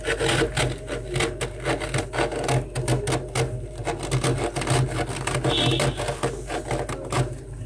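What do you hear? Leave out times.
A bare hand scraping and scooping soft frost from a freezer compartment wall.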